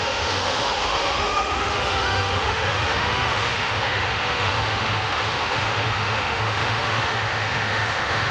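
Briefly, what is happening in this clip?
Boeing 737-800's CFM56-7B turbofan engines running steadily as the jet moves onto the runway.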